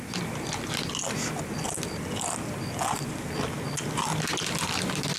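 A person chewing crunchy food noisily, with irregular crisp crunches a few times a second.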